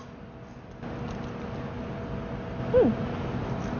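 A single sharp tap, like an egg cracked on the rim of a stainless steel pot. About a second later comes a steady swishing of cookie batter being mixed in the pot, which stops suddenly near the end.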